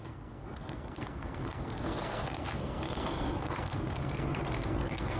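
Plastic Rubik's Cube being twisted quickly by hand: a fast, irregular run of clicks and clacks as the layers turn, over a low rubbing noise that grows louder.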